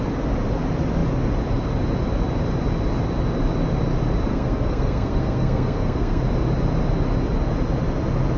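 Steady, loud mechanical rumble with a low hum underneath, unchanging throughout.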